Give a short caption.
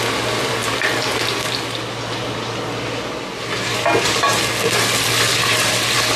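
Sliced onions sizzling as they fry in hot oil in a stainless steel pot.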